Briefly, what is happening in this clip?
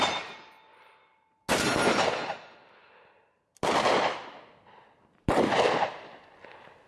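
Imbel FAL rifle in 7.62 NATO fired standing.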